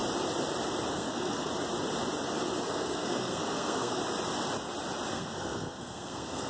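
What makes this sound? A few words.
wind and rain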